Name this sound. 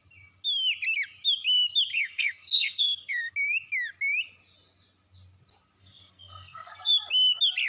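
magpie-robin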